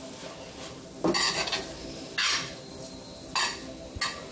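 A spoon stirring chopped greens in a stainless steel sauté pan, scraping and clinking against the pan four times about a second apart.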